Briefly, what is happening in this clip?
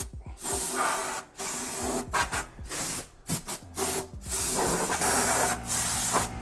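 Compressed air blowing sawdust off a wooden box in repeated short hissing blasts.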